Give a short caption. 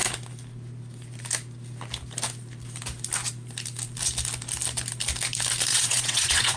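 Foil trading-card pack wrappers being crinkled and torn open by hand.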